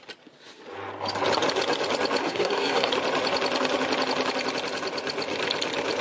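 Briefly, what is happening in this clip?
Sewing machine doing free machine embroidery through paper, stitching under a darning foot. It starts with a few short stop-start bursts.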